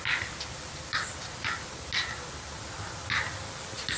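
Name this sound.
clicks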